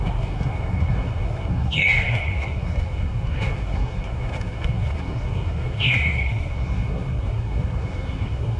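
Two high whistled animal calls about four seconds apart, each dropping sharply in pitch and then held briefly, with faint short chirps in between over a steady low rumble.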